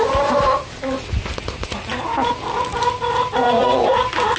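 A hen calling with drawn-out, even-pitched clucks, one short and then a longer one from about halfway in, while she is handled, with light rustling and small knocks around her.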